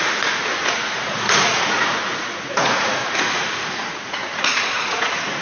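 Ice hockey play in a big, nearly empty rink: several sharp clacks of sticks and puck and knocks against the boards, each echoing through the hall, over a steady hiss of skates on the ice.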